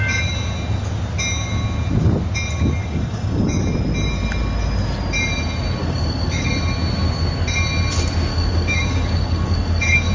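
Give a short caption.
EMD GP-series diesel locomotive moving slowly through a curve: the engine running with a steady low drone and the wheels squealing in a thin high tone.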